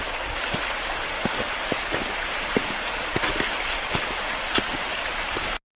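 Shallow creek running over its stony bed: a faint, steady rush of water with scattered small ticks and gurgles. It cuts off abruptly near the end.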